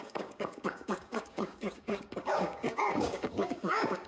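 A dog barking and yipping rapidly, several short barks a second, with the loudest barks about three and four seconds in.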